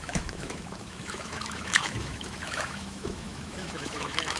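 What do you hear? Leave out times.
Small waves lapping against the water's edge of a brim-full reservoir, with irregular soft splashes.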